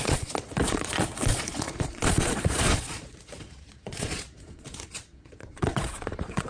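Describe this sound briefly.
A cardboard mystery box being opened and a foil blind bag inside it crinkled and torn open, with irregular rustling and crackling.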